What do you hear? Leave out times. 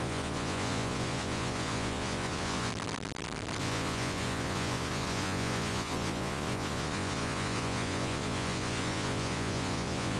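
Piper PA-19 Cub's piston engine droning steadily over rushing air, heard from inside the cockpit on final approach to landing.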